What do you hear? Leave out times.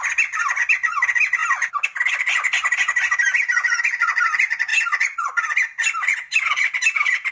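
Sumatran laughingthrushes calling in a dense run of quick, short notes.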